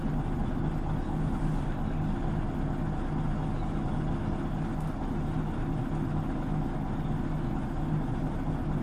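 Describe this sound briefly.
Scania OmniLink CL94UB city bus running steadily with a low engine drone.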